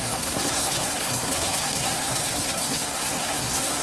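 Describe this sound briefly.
Water running steadily from a bathroom tap into the sink, with irregular splashes and trickles as hands work under the stream.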